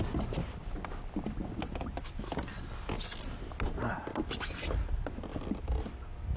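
Handling noises on a plastic kayak deck: scattered knocks, clicks and taps, the sharpest about four seconds in, with a couple of brief rustles, as a dead mackerel and gear are handled.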